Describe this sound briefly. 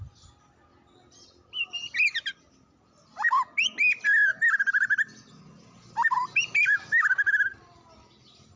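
White-rumped shama singing.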